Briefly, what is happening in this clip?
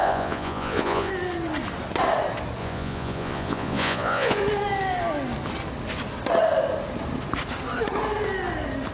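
A long tennis rally on clay.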